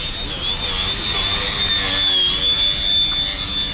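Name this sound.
RC airplane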